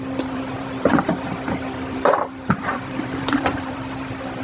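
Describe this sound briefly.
A few sharp knocks and clatters of plastic items being handled on a wooden workbench, a bucket moved aside and a plastic garbage can lid lifted, over a steady low hum.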